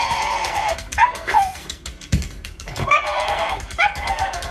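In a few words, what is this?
dog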